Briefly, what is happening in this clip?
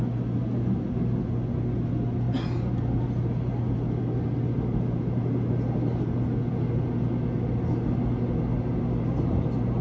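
Seoul Subway Line 1 express electric train running along the line, heard from inside the front car: steady running noise under a constant low hum.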